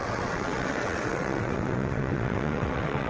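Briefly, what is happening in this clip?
Fighter jet flying past.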